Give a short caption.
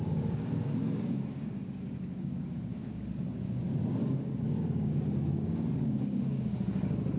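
Yamaha Drag Star 250 V-twin motorcycle with an aftermarket muffler being ridden, its engine note rising and falling several times as it accelerates and slows, inside an indoor parking garage.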